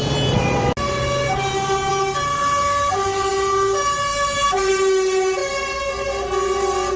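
Fire engine sirens sounding, jumping back and forth between high and low notes, with more than one siren overlapping. There is a sudden break about half a second in.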